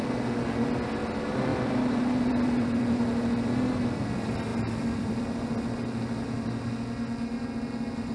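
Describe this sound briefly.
F450 quadcopter's brushless motors and propellers droning steadily as picked up by the onboard camera, a low hum with a higher whine above it that shifts slightly in pitch with the throttle.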